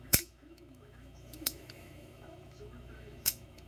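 Remington 870 trigger group handled bare in the hand: one sharp metallic click about a third of a second in as the hammer is cocked back onto the sear, then two fainter clicks of the parts being worked.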